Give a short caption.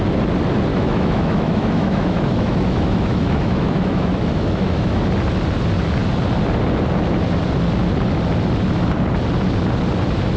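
Cessna 185's piston engine and propeller running steadily in level flight, mixed with heavy wind rush over an outside-mounted microphone.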